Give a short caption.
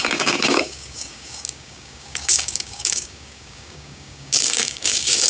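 Hands stretching, folding and kneading thick slime studded with foam beads, giving a run of wet crackling, squelching and sharp pops as air pockets burst.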